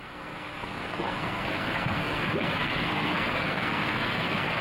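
A steady wash of water lapping, with small splashes, fading in from silence at the start.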